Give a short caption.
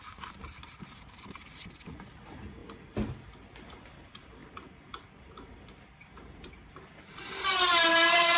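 Pencil lead faintly scratching and rubbing across an apple-burl goblet stem, with a few soft knocks.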